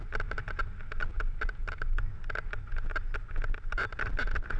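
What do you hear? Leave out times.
Mountain bike ride heard from a helmet-mounted camera: continuous rapid rattling and clatter as the bike runs over a rough, stony trail, over a steady rumble of wind on the microphone.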